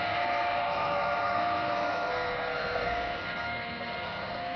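Whine of small electric motors running steadily, the pitch drifting slowly down and back up.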